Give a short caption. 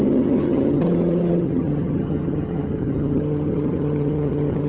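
Motorcycle engine and exhaust under way.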